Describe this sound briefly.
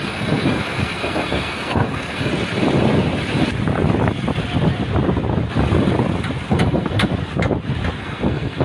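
Loud, rough, steady noise from a moving vehicle in traffic: wind buffeting the microphone over engine and road noise.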